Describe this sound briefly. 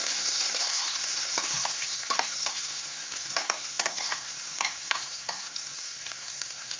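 Chopped onions sizzling in hot oil in a steel pot, a steady hiss that slowly dies down as the onions cool the oil.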